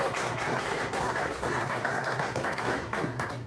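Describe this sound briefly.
Audience applauding.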